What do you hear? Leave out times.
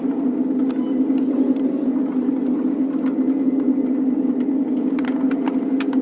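A 7.5-inch gauge riding-scale locomotive under way, heard from its front walkway: a loud, steady mechanical drone.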